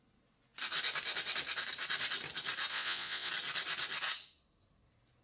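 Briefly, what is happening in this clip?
Cordless drill boring a screw hole through a thin bent metal strip clamped in a bench vise.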